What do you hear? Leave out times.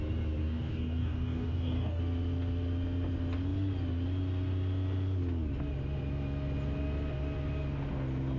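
Yamaha YXZ side-by-side's three-cylinder engine running under load, heard from inside the cab.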